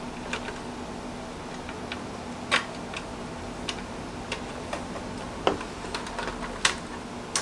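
Scattered, irregular sharp clicks of an Alphasmart fitted with a new mechanical keyboard of clicky blue-stem switches, as its keys and switch are pressed to test whether it works, over a faint low steady hum.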